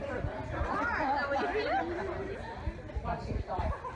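Group chatter in a large hall: several people talking over each other, busiest about a second in, with a laugh near the end. Short low thuds run underneath.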